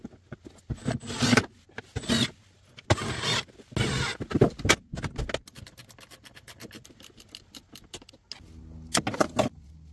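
Hands working with tools and wiring: irregular rustling and clattering for several seconds, then a fast run of small clicks. A steady low hum with a pitched tone starts near the end.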